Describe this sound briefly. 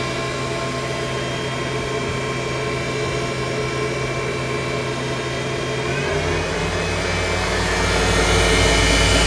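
The spindle of a CNC-converted Grizzly G0704 mill running at about 5,000 RPM, driven through belt pulleys by a Leeson IEC metric motor on a variable-frequency drive. It makes a steady whine made of several held tones.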